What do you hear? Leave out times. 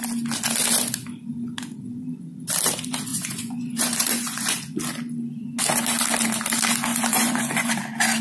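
Paper and paperboard rustling and crinkling as hands lift a paper-wrapped packet of fries out of a Happy Meal box and handle the box.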